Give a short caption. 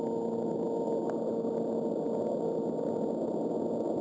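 Electric underwater scooter running, a steady motor whine over loud rushing water, heard through a camera in the water.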